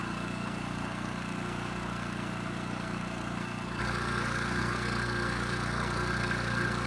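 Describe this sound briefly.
Small portable generator engine started on choke.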